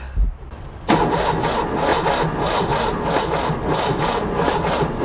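Broken-down VW 1500 S's rear-mounted air-cooled flat-four turning over roughly with the engine lid open, starting suddenly about half a second in and pulsing about three to four times a second.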